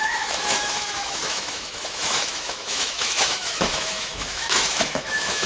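Clear plastic packaging crinkling and rustling as a laptop bag sealed in it is handled and lifted out of a cardboard box lined with bubble wrap, with a few sharper crackles about three and a half and four and a half seconds in. A rooster crows in the background near the start and again near the end.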